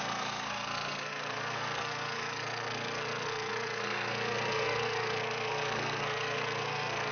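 Lawn mower engine running steadily on wood gas from a homemade gasifier.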